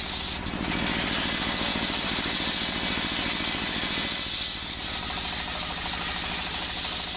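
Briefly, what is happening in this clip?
Table circular saw driven by a single-cylinder stationary diesel engine, its blade ripping coconut-wood planks into rafter stock.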